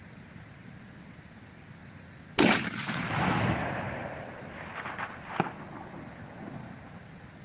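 A single 6mm Creedmoor rifle shot, a sharp crack followed by a rolling echo that fades over about two seconds. A few small clicks follow about three seconds after the shot.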